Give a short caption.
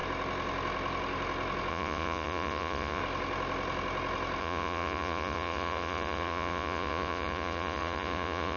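David Brown 990 tractor engine running at a steady speed.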